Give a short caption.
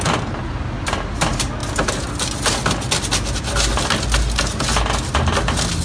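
Metal spatula scraping and clicking against a foil-covered baking tray and a plate as baked cookies are lifted off.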